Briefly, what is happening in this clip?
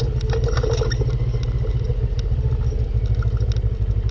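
Polaris RZR RS1 side-by-side's engine running under way.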